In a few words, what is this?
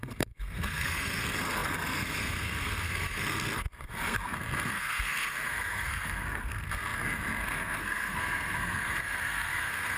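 wind noise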